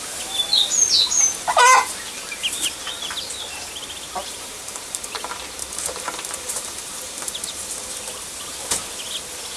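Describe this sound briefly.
Muscovy ducklings peeping: short, thin, high cheeps scattered throughout.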